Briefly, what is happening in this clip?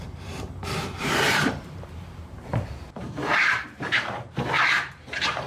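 Wooden moving fillister plane cutting a rabbet along the edge of a maple panel.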